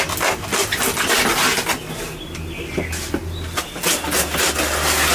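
A fresh banana leaf being slit along its midrib with a curved iron blade: a quick run of crisp ripping strokes, then a longer tearing rasp. A second run of strokes and rasp follows about four seconds in.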